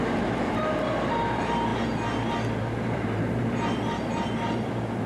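Hankyu Kyoto Line electric train running alongside the station platform: a loud, steady rumble of wheels on rail with several steady whining tones that fade in and out.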